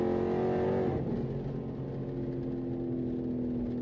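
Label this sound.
car engine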